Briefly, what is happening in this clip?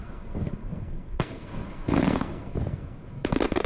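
Aerial firework shells bursting in rapid succession.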